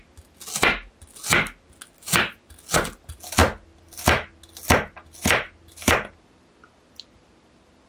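Crinkle cutter chopping raw kohlrabi into wavy sticks on a wooden cutting board: about ten sharp chops at a steady pace, roughly one every two-thirds of a second, then the chopping stops.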